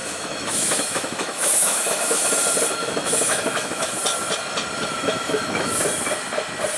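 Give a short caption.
TTC T-1 subway train passing on surface track, its wheels clacking in quick rhythm over the rail joints.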